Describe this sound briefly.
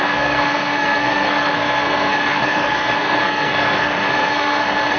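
Stanley SB90 belt sander running free with no workpiece.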